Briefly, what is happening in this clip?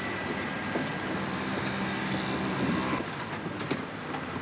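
A train running past on the tracks at a level crossing: a steady rumble.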